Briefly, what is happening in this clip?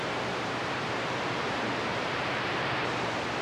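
CB radio receiver hissing with steady static from its speaker, with a low hum underneath. No station is coming through, only open-channel band noise with the signal meter barely moving.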